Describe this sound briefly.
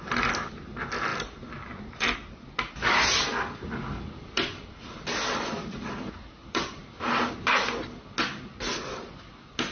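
Small neodymium magnetic balls clicking and snapping together as they are joined into rows, irregular sharp clicks with a few short rattling runs where several balls clatter at once.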